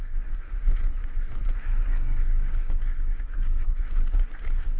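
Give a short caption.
A mountain bike riding fast down a loose, rocky dirt trail: wind rumbles on the microphone of a helmet-mounted camera, while the bike clatters with many short knocks and rattles over the bumps.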